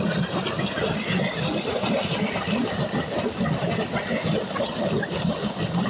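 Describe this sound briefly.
Pumped irrigation water gushing and churning up from a tube-well outlet pipe into an earthen field channel: a steady rush with a low, fluttering rumble.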